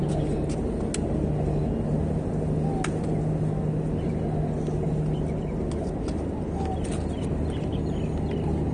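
A steady low mechanical hum, with a few sharp clicks, the loudest about two and a half seconds in.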